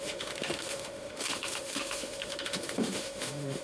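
Trading cards and a card box being handled on a table: a run of light clicks and taps, with two louder knocks, about one and a half seconds in and about three seconds in. A faint steady tone runs underneath.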